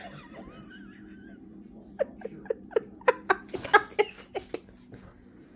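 A person laughing in a quick run of short bursts for a couple of seconds, a little after a brief high, wavering chirp at the start.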